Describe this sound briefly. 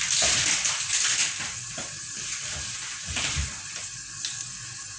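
Butter and a garlic clove sizzling in a frying pan.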